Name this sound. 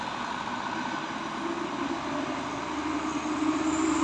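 truck engine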